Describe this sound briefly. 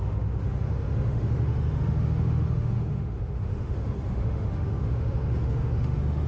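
Kenworth T680 semi-truck's diesel engine pulling and picking up speed, heard from inside the cab.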